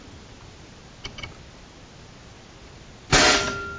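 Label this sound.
air rifle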